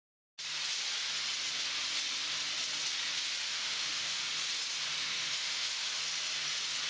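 Multihead weigher running on a frozen-food packing line: a steady, loud hiss-like machine noise with a faint low hum under it, cutting in suddenly about half a second in after silence.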